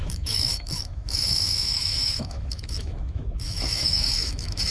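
Spinning fishing reel being cranked by hand, its gears whirring in spurts with short pauses as line is wound in on a hooked fish.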